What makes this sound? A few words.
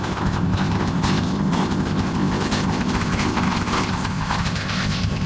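ATV engine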